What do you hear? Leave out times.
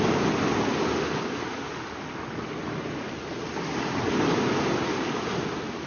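Small ocean waves breaking and washing up a sandy beach.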